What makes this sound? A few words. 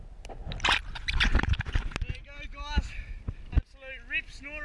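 water splashing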